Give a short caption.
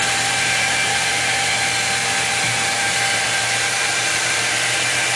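Handheld electric wet stone polisher running steadily with a 220-grit copper-bond diamond pad pressed against a stone wall: a steady motor whine with the rushing sound of the spinning pad on the wet stone.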